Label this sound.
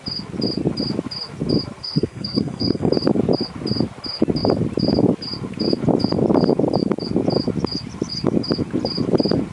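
insect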